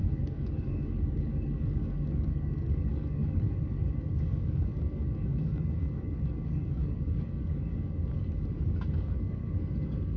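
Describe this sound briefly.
Airbus A321 airliner on its takeoff roll, heard inside the cabin: a loud steady rumble of the jet engines at takeoff thrust and the wheels running on the runway.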